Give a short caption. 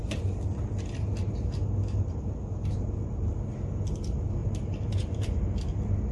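Small precision screwdriver working tiny screws out of a DJI Spark remote controller's plastic housing: faint irregular clicks and ticks of the driver and the plastic being handled, over a steady low rumble.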